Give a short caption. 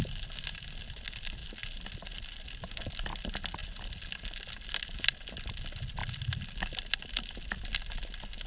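Underwater ambience picked up by a camera below the surface: muffled water movement with a steady hiss and many scattered short clicks and crackles.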